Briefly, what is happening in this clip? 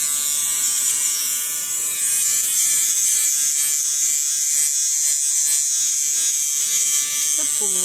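Small electric horse clippers buzzing steadily and faintly while trimming the whiskers and hair on a horse's muzzle.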